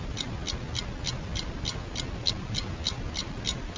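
Clock ticking faintly and evenly, about three ticks a second.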